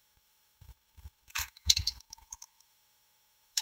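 Small plastic clicks and taps as an N gauge model train car is handled and pried apart by hand: a quick cluster for about two seconds, then a single click near the end.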